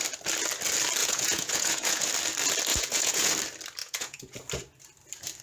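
Clear plastic bag crinkling as it is opened and pulled off a kit. It is dense for about three and a half seconds, then drops to a few faint rustles.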